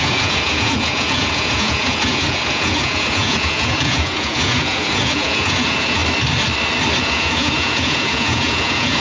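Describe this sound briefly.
Electric drain auger running with its cable in a kitchen sink drain line clogged with grease.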